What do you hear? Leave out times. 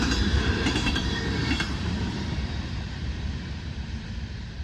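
CSX coal train's hopper cars rolling past at close range: a steady rumble of wheels with clickety-clack over the rail joints.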